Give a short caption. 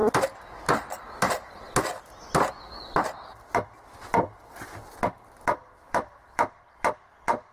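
Hammer driving nails into wooden boards.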